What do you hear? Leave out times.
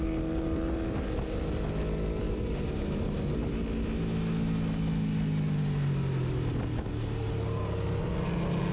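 Aprilia Tuono V4 motorcycle engine with a Gabro Stage 3 tune, pulling hard through the gears.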